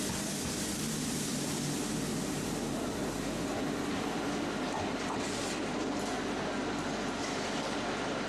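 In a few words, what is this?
electric locomotive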